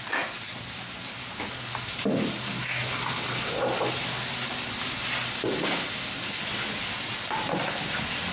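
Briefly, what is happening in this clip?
A whisk stirring chickpea-flour batter in a glass bowl, with a few knocks against the bowl, over a steady sizzle of frying. It opens with a quick, even run of about a dozen grinding clicks, a pepper mill being turned.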